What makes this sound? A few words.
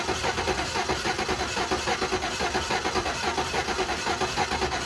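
engine starter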